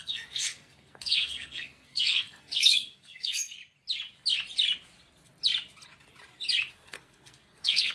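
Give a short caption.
Lovebirds chirping.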